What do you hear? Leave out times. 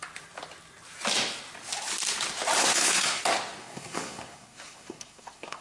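Handling noise from laying vinyl design-floor planks on a self-adhesive underlay mat: rustling of the plastic backing film, and planks set down and rubbed on by hand. It comes in a few short noisy bursts.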